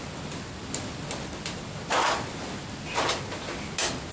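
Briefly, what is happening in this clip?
A toddler clapping his wet, soapy hands together in a bubble bath: a string of sharp, irregular claps, some in quick runs of three or four, with a few longer, softer swishes of bath water between them.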